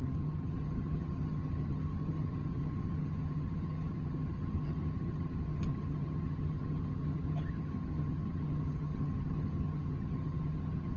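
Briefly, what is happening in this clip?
Steady low rumble of engines and airflow inside an Airbus A320's cabin during the descent on approach, with one steady high whine running through it.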